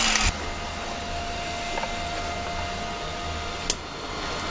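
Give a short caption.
A hand-held gas torch hissing steadily as it heats a steel rod for bending.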